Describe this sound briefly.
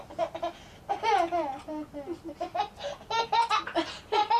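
A toddler laughing in a string of short, high-pitched laughs while being played with.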